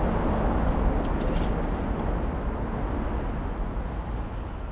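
Steady rushing wind and road noise on the microphone while riding, heaviest in the low end, slowly fading toward the end.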